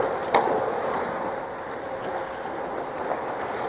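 Ice hockey play on the rink: a steady scraping hiss of skate blades on ice, with a sharp clack of a stick or puck about half a second in.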